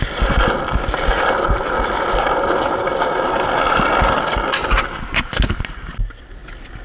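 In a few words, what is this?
skateboard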